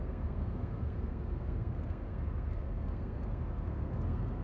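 Loud, steady low rumble of a moving car, heard from inside the cabin: road and wind noise.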